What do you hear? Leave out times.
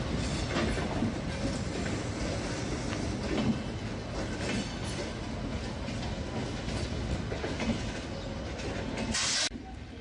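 Electric locomotive and a rake of LHB passenger coaches passing close by over station pointwork. Steady rumble with wheels clacking over rail joints and points, some wheel squeal and a few sharp clanks.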